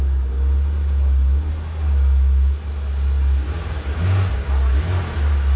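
Porsche 911 R's flat-six engine running as the car rolls slowly across a showroom floor, a steady low rumble with a brief rise in noise about three and a half seconds in.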